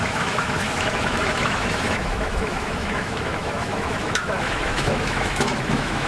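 Whole chickens deep-frying in a large cauldron of hot oil: a dense, steady sizzle and bubbling, with a few light clicks near the end.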